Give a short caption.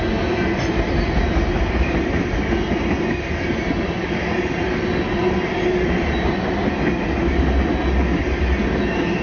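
Empty oil tank cars of a freight train rolling steadily past: a continuous rumble of steel wheels on rail.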